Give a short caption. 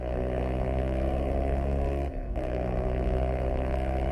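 Zontes U125 scooter's single-cylinder 125 cc engine, fitted with an aftermarket Black Widow exhaust, pulling hard under throttle with its pitch climbing slowly.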